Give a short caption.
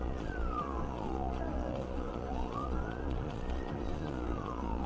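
Emergency vehicle siren wailing faintly.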